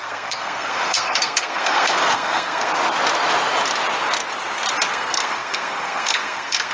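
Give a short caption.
Irregular sharp metal clicks of a wrench working a bolt on a garden tractor's plow mounting bracket, over a steady rush of wind on the microphone.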